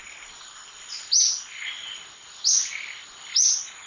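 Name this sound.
bird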